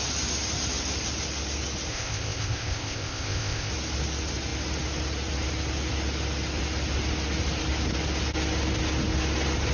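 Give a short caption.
A heavy engine running under a steady rushing noise.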